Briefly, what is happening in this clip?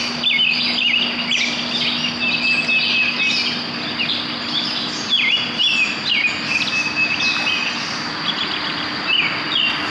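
Songbirds singing in the early-morning dawn chorus: many short chirps and quick whistled phrases, over a steady low hum.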